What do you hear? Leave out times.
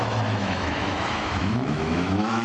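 Rally cars' petrol engines, a Lada saloon among them, revved hard through corners, the pitch climbing and dropping again and again as the drivers lift off and shift gear. Tyres scrabble on loose dirt underneath.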